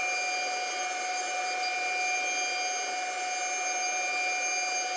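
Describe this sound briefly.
CNC router spindle running at a steady high whine made of several fixed tones while its bit carves grooves into a wooden panel, with a hiss of cutting under it.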